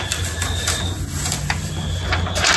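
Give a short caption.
Clear plastic transfer sheet being peeled off holographic heat transfer vinyl, crackling in short bursts.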